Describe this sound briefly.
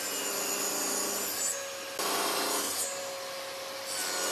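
A benchtop hollow-chisel mortiser runs with a steady motor hum, knocking as its square chisel plunges into a pine board.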